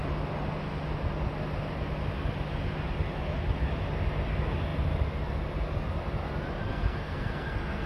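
Jet aircraft engines running with a steady rumble, and a thin whine that starts to rise in pitch near the end.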